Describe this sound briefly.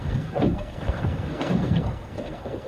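Wind buffeting the microphone and waves slapping against a small boat's hull, in irregular low thumps.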